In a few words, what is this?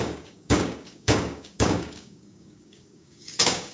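thumps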